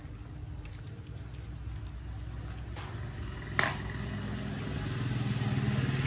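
An engine runs steadily, a low hum that grows louder toward the end. There is one sharp click about three and a half seconds in.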